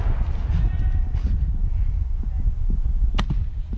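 Steady low rumble on the microphone during woodland airsoft play, with a faint voice about a second in and one sharp crack of an airsoft shot about three and a half seconds in.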